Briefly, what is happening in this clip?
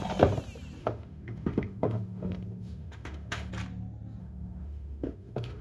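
Electric drill boring into a washing machine gearbox's worn plastic pulley.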